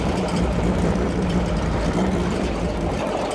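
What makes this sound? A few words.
buggy engine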